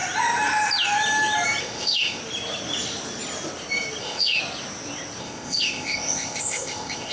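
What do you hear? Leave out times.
Birds calling.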